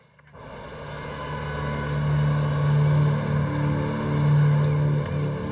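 A steady, low engine drone fades in over the first two seconds and then holds at an even level.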